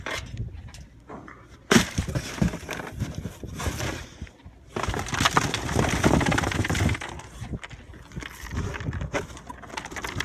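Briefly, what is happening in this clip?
Trash being rummaged through in a dumpster: plastic bags and cardboard rustling and crinkling, with scattered knocks and clatters of items being moved.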